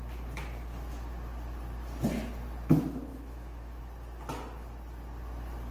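Kittens playing on and around a cardboard box: a few dull thumps and scuffs as they jump onto and knock against the cardboard, the loudest about two and a half seconds in, over a steady low hum.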